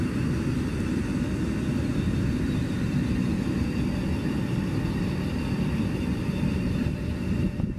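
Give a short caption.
Electric high-speed Comprehensive Inspection Train (CIT) rolling past under its own power from the overhead catenary, not pushed by a locomotive: a steady low rumble of wheels on rails with a low steady hum.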